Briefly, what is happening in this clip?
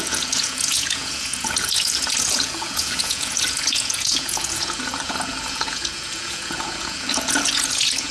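Tap water running and splashing, with irregular sharp splashes and small clicks throughout, as water is run over hair to rinse out conditioner.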